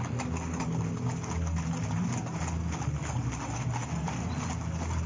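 Hooves of many horses clip-clopping on a paved street as they walk past, in quick irregular clicks over a steady low hum.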